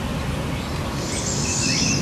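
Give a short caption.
Several songbirds singing and chirping, a mix of quick trills and high whistled down-slurred notes, over steady low background noise. A few faint clicks come in between.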